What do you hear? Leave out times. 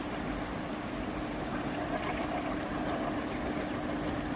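Indian Railways electric locomotives running toward the listener on parallel tracks: a steady rumble of the moving trains with one constant hum.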